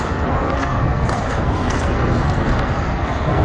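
Steady low outdoor rumble with a few light, irregular footstep-like clicks as someone walks with the phone.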